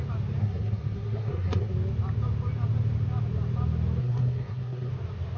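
A steady low rumble that swells through the middle and eases about four and a half seconds in, with faint distant men's voices calling over it and one sharp knock about one and a half seconds in.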